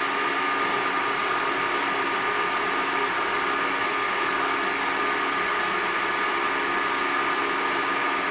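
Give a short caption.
A Yanmar YT333 tractor heard from inside its cab as it pulls away and speeds up: after a brief click.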